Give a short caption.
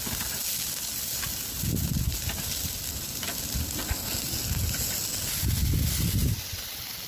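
Meat sizzling on a hot charcoal grill, with a steady hiss. A few short, louder low rumbles break in now and then.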